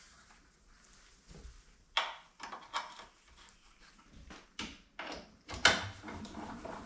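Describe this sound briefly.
Bolting metal corner brackets onto a wooden float frame.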